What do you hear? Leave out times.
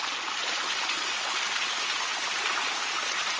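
Shallow stream running steadily over stones.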